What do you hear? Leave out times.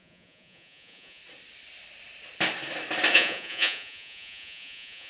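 Pneumatic die grinder cutting a slot into a rusty steel shear-head bolt.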